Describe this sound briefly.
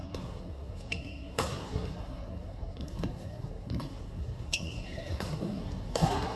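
Badminton singles rally: sharp cracks of rackets striking the shuttlecock.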